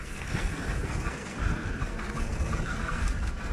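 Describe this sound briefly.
Riding noise from a bike on a rough trail: wind buffeting the microphone over a steady low rumble, with scattered knocks and rattles from the ride.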